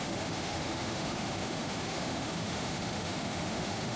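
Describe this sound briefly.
Steady rush of white water pouring down a rocky river cascade.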